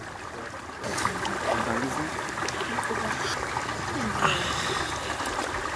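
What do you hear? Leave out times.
Hot-spring water splashing and trickling in a cement bathing tub as a bather climbs out, over steady wind noise.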